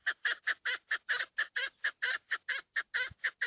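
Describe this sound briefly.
Chukar partridge calling.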